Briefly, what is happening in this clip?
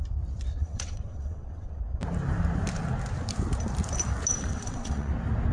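Chainsaw up in the tree running at low speed.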